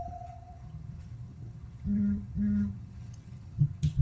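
A person humming two short closed-mouth notes at a steady pitch, like an 'mm-hm', about two seconds in. A faint tone fades out in the first second, and a brief low thump comes near the end.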